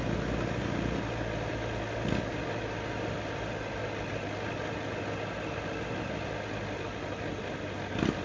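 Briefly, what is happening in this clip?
Kawasaki Z900 inline-four motorcycle engine running steadily at low revs, with other motorcycle engines rising and falling in pitch around it. A few sharp clicks stand out.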